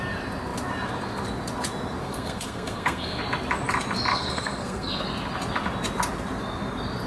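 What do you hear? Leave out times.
Small songbirds chirping and singing in the background over a faint steady outdoor hum. Scattered light knocks and clicks.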